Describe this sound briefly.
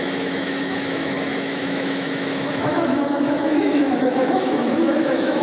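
People talking over a steady mechanical hum, plausibly the vacuum pump of a milking machine running while the milking cluster is on a cow's udder.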